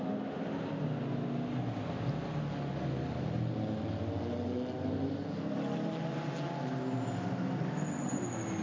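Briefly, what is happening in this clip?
Several racing car engines lapping a circuit, overlapping, each repeatedly revving up as it accelerates out of a corner and dropping back as it shifts or brakes.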